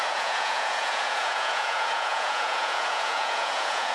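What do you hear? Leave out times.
LMS Princess Coronation class steam locomotive 46233 'Duchess of Sutherland' and its coaches passing through at speed on the main line. The sound swells as the train approaches, stays loud as the coaches go by.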